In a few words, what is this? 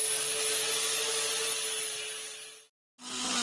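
power tool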